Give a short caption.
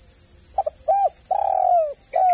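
Spotted dove (tekukur) cooing.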